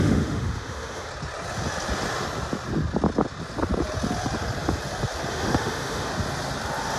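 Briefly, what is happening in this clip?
New Holland T5.85 tractor's diesel engine running as the tractor drives along, its pitch rising and falling.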